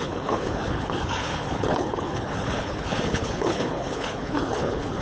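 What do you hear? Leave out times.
A tennis rally on a clay court.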